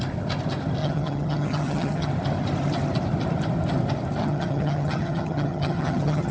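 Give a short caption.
Amphibious excavator's diesel engine running steadily, with a light rapid clatter over the low engine note.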